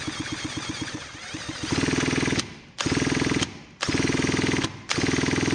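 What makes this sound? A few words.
chainsaw engine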